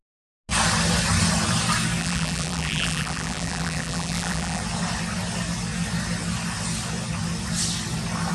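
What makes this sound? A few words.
engine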